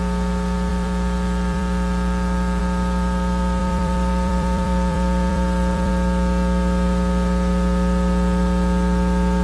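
Steady electrical mains hum with a stack of overtones and a faint hiss under it, unchanging throughout: the sound of a blank stretch of videotape.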